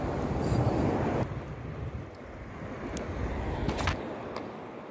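Steady outdoor rush of wind and surf, louder for the first second and a half, then easing. A few sharp clicks or knocks, two of them close together about four seconds in.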